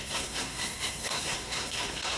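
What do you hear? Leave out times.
Hand-twisted salt and pepper mills grinding over a bowl.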